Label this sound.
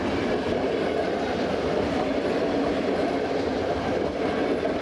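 diesel train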